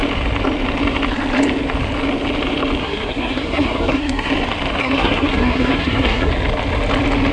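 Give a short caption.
Mountain bike being ridden along a rough trail: steady rolling noise from the tyres, with a constant hum and rattle throughout.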